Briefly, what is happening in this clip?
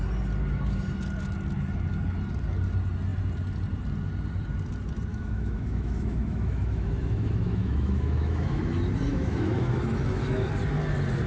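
Low steady rumble of a vehicle's engine and tyres creeping slowly, heard from inside the cab with the window down.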